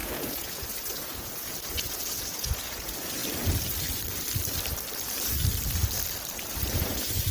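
Water poured in a steady shower onto the soil of plastic nursery pots, splashing as it soaks into the earth.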